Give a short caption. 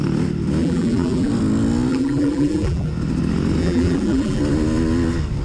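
Dirt bike engine under constant throttle changes on a tight woods trail.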